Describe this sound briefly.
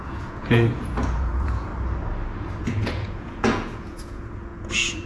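Grooming scissors snipping close around a dog's face in quick runs of short, sharp clicks, with a couple of louder knocks in between.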